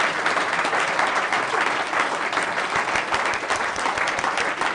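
A roomful of people applauding steadily: dense, continuous clapping.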